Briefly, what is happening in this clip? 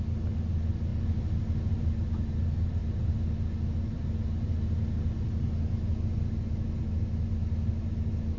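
Heavy diesel truck engine running steadily, a low even rumble that does not change.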